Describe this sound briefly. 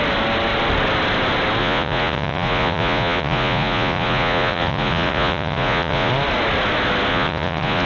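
HPI Baja 5B 1/5-scale RC buggy's two-stroke petrol engine, heard close from a camera mounted on the car, revving up and down over and over with the throttle as it races.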